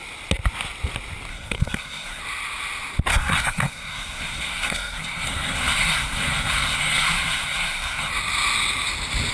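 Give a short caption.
Kiteboard skimming fast over the water: steady rushing water and spray.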